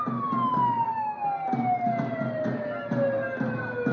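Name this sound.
siren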